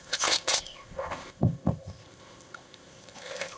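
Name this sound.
fish splashing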